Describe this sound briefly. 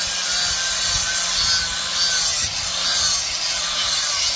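Handheld electric angle grinder grinding along a long steel knife blade: a steady high grinding hiss over the motor's hum, the hum sagging in pitch now and then as the disc is pressed into the steel.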